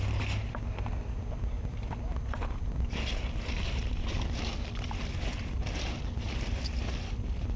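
Large butternut squash leaves rustling in uneven bursts as a hand pushes through and lifts them, with a couple of sharp clicks and a steady low rumble underneath.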